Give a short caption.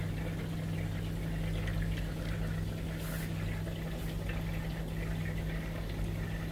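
Aquarium pump running: a steady low hum with faint trickling, bubbling water.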